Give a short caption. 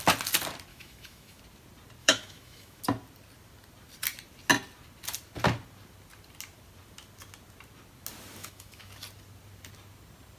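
Light clicks and taps of small craft pieces being handled on a cutting mat.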